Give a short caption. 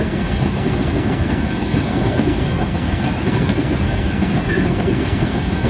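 Empty aluminum coal gondolas of a freight train rolling past at a grade crossing: a steady heavy rumble with clatter of wheels over the rails.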